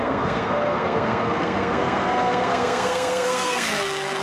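Two drag-race cars, one a Ford Fairmont, accelerating hard at full throttle down the strip from the launch. The engine pitch climbs, then drops sharply about four seconds in as the cars pass by.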